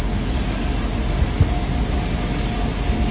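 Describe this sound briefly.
Steady low rumble of car-wash tunnel machinery and an idling car engine, heard from inside a car.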